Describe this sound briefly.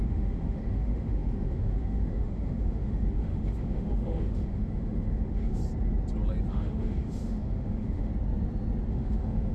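Steady engine and road rumble heard from inside a semi-truck's cab while driving, with occasional faint clicks and rattles.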